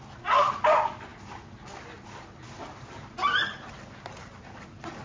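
A dog barking three times: two quick barks close together, then one more a couple of seconds later, with faint hoof clops under them.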